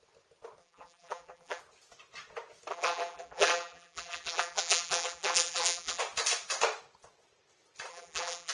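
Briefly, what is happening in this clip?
Plastic drawers of a Nina Ottosson Dog Casino treat puzzle clacking and rattling in irregular bursts as a dog noses and paws them open.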